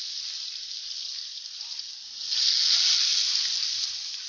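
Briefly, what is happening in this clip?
Cubes of pork fat sizzling in a pan with a little oil as their fat renders out.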